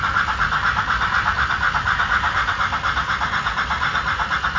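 N scale model Southern Pacific articulated steam locomotive running past with a long train: a thin, steady rhythmic sound, about five beats a second.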